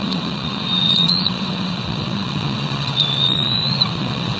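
Steady wind and surf noise on an outdoor camera microphone, with a low hum underneath. Two thin, high whistled notes stand out: a short one about a second in and a longer, slightly rising one a little past three seconds in.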